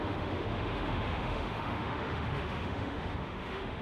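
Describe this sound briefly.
Grain hopper wagons of a long freight train rolling past, a steady rumble of steel wheels on the rails.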